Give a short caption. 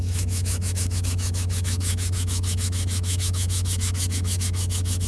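80-grit sandpaper rubbed by hand over fibreglass gel coat in quick, even back-and-forth strokes, smoothing chipped and cracked spots before repair. A steady low hum runs underneath.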